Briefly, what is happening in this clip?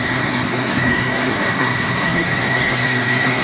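Fire truck engine and water pump running steadily, a low drone with a constant high whine, under the even hiss of a hose stream spraying onto a burning aircraft wreck.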